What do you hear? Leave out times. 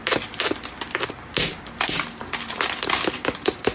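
A hammerstone worked quickly against the edge of a black obsidian blade.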